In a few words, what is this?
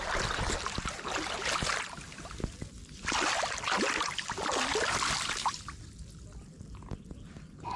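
wading water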